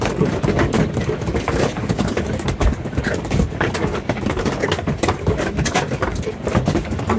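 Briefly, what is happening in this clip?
Hail hitting the roof and shell of a truck camper, heard from inside: a dense, irregular clatter of many small impacts during a long hailstorm.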